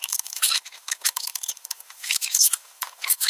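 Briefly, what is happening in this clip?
Irregular small wet clicks, smacks and crunches of people eating durian flesh close by, mixed with the scrape and crack of a knife working open spiky durian husks.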